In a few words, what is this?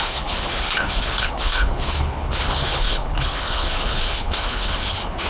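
aerosol can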